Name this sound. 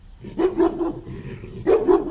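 serval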